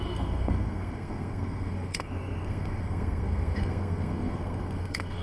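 Computer mouse button clicking: a single sharp click about two seconds in and a few more near the end, as pen-tool anchor points are placed, over a low steady hum.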